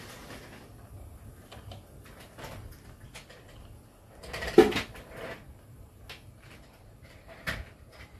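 HO scale model freight cars rolling along the track, their wheels making faint, irregular clicks and light rattling. One louder short knock comes about four and a half seconds in.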